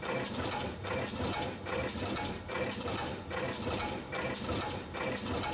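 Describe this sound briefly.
Automatic wire twisting and crimping machine running through its cycle.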